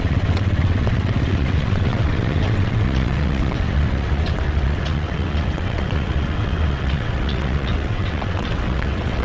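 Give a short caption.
Heavy rain pouring down, an even hiss with many scattered sharp drop hits.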